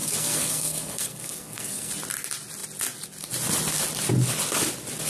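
Plastic bubble wrap crinkling and rustling as hands pull it off a book. There are scattered sharp crackles and two louder rustles near the end.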